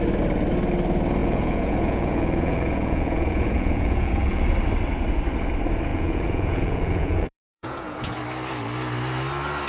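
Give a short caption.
Small Suzuki dirt bike engine running under throttle as it is ridden, revving up and down.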